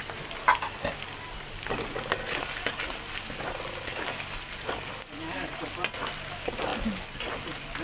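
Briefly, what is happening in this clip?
Sliced white chillies and aromatics sizzling in hot wild-boar lard in a wok, stirred with a metal spatula that scrapes and knocks against the pan now and then.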